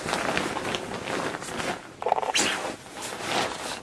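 Fabric rustling and crinkling as a down comforter's shell and a fleece blanket are handled, with a few sharper crackles.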